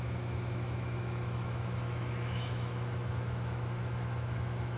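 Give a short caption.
Steady mechanical hum with a light hiss from aquarium equipment running, filters and pumps, at an even level throughout.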